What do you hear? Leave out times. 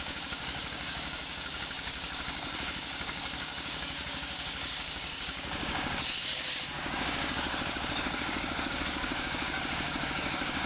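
Horizontal single-cylinder diesel engine running steadily, belt-driving a circular saw blade that is ripping a coconut log lengthwise.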